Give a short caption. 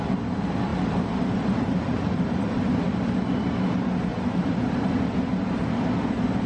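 Coin-operated tornado simulator booth's blower running at full blast, a loud steady rush of wind.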